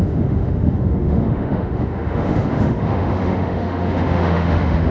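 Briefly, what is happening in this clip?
General Atomics Predator-series drone's propeller engine as the aircraft flies low past.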